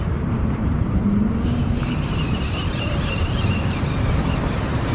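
Steady wind noise on the microphone over small waves washing, with a faint low hum coming and going.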